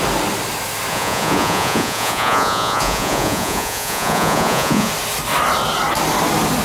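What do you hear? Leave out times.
Carpet steam-cleaning (hot water extraction) wand spraying and sucking water from carpet, a steady hissing, rushing vacuum sound.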